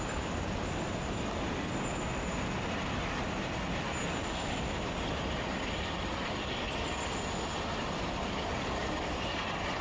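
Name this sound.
steam train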